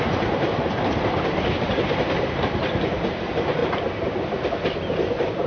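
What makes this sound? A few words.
train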